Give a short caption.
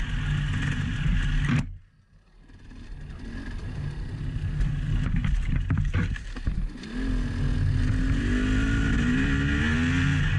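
Vehicle engine running, its pitch rising and falling as the revs change.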